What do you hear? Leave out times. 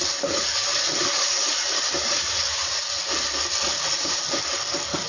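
Metal spoon stirring and scraping onions, leeks and ginger-garlic paste frying in an aluminium pot, with irregular clinks against the pot over a steady frying sizzle.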